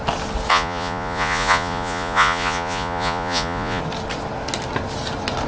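Die-cut cardstock sentiment pieces being handled and popped out of their backing sheet: faint paper rustling with scattered light clicks, the sharpest about a half and one and a half seconds in.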